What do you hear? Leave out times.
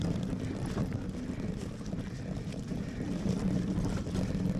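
Lectric Xpeak fat-tyre e-bike ridden on a dirt trail: the 750 W hub motor's steady hum under rough tyre-on-trail and wind noise.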